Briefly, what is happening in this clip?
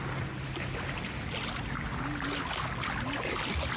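Sea water splashing and sloshing right at the microphone of a phone held at the surface, as a swimmer makes one-armed front crawl strokes; irregular small splashes throughout.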